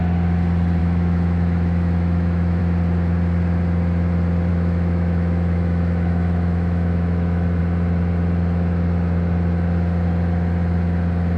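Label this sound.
aircraft engine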